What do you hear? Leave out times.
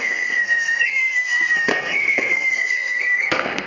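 Fireworks display.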